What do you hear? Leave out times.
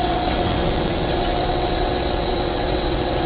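PE plastic sheet extrusion line running: the extruder's drive motor and gearbox and the calender rolls make a loud, steady machine noise with a constant hum and a high whine that hold unchanged throughout.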